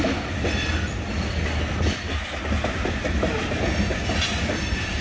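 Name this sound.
freight train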